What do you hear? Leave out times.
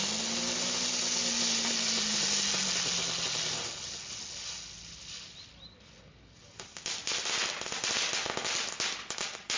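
Consumer ground firework burning.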